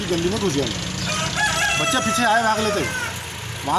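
A rooster crowing once: one long call of about two seconds that starts about a second in and falls away at the end, over a man's voice at the start.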